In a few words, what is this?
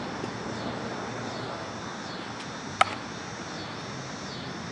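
baseball bat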